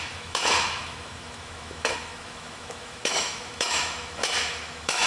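Hand hammer striking a glowing steel-and-nickel billet at welding heat, forging it by hand: six sharp blows at an uneven pace, each with a short ring.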